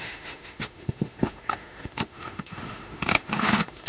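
Scattered light clicks and scrapes of plates and utensils being handled at a meal, with a short breathy sound about three seconds in.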